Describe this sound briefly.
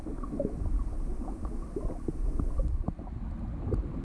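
Muffled underwater rumble and water sloshing picked up by an action camera in its waterproof housing, with scattered small clicks and crackles throughout.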